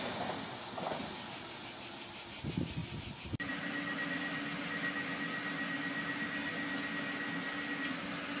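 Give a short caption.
Red Italo high-speed electric train running through the station.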